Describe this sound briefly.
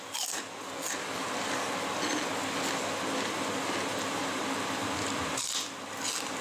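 A person eating.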